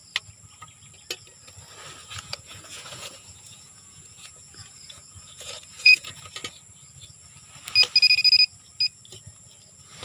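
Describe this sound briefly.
Handheld pinpointer metal detector lowered into a tree hollow beeping.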